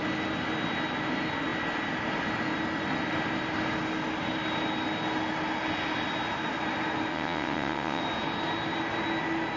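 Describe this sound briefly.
Airbus A330-200's two GE CF6-80 turbofan engines running at taxi power.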